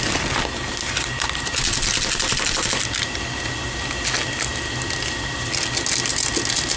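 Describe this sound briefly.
Plastic ramen seasoning sachets crinkling and being shaken out over the pot, in about five bursts of rapid crackling.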